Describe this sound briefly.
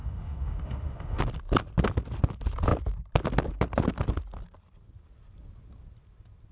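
Wind buffeting the microphone of a balloon payload camera descending under its parachute.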